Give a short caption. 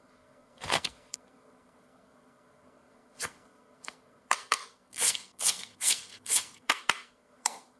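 Handling of coin packaging: short scrapes and clicks as a card sleeve and a clear acrylic coin holder are slid and moved about, irregularly spaced.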